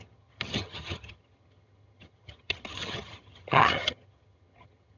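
A hand blade digging and scraping in dry soil around a wild gadung tuber, crunching earth and tearing roots, in three short bursts, the loudest about four seconds in.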